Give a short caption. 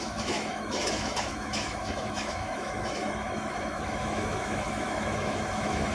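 Small crawler rotary drilling rig at work: its engine and hydraulics run steadily while the auger turns and is lowered, with scattered knocks and clatter.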